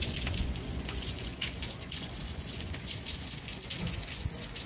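Rain falling, with scattered drips and patters over a steady hiss, and gusty wind rumbling on the microphone.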